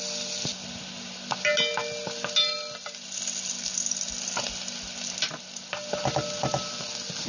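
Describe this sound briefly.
Sliced onions and garlic sizzling in hot oil in a steel pot, stirred with a wooden spoon that scrapes and knocks against the pot.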